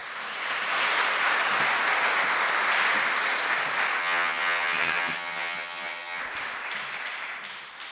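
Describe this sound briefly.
Audience applauding.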